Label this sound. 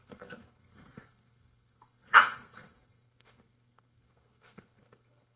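dog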